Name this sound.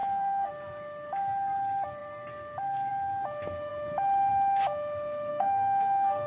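level crossing siren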